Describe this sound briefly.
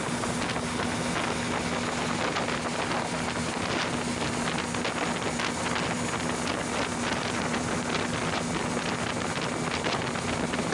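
Tow boat's engine running steadily at speed, a constant hum, with wind buffeting the microphone and the rush of the churning wake behind the boat.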